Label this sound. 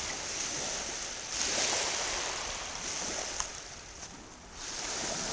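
waves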